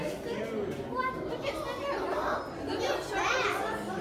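Children's excited voices and chatter, several talking over each other, with high, rising-and-falling exclamations in the second half.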